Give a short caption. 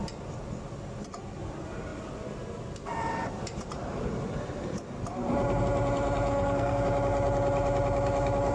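Richpeace computerized template sewing machine running an automatic stitch cycle, with a steady machine hum. The hum grows much louder.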